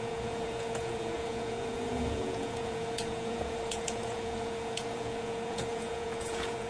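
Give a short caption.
A steady hum with a constant mid-pitched whine.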